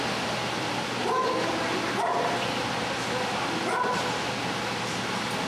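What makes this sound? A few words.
dog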